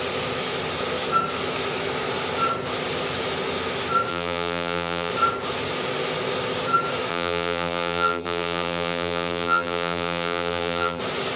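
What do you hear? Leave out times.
Wide-format inkjet printer printing sublimation paper: a steady motor hum as the print-head carriage shuttles back and forth.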